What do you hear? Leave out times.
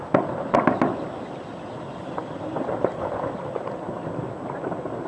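Fireworks display: aerial shells bursting in a string of sharp bangs, several coming in quick pairs, with crackling between them.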